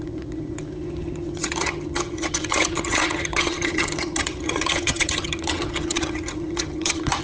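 Wax-paper wrapper of a 1990 Donruss baseball card pack being peeled and unfolded by hand, crinkling and crackling irregularly from about one and a half seconds in. A steady low hum runs underneath.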